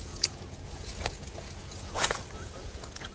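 Light handling sounds of spinning rods and reels being worked: a few faint clicks and one brief swish about two seconds in, over a low steady rumble.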